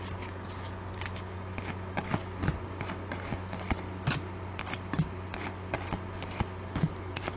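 2020 Panini Legacy football cards being thumbed through one by one in the hand, each card sliding and snapping against the stack in short, irregular clicks.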